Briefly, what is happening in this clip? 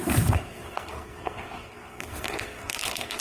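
Plastic fish-shipping bag crinkling as it is handled, in two bouts of rustling and crackling.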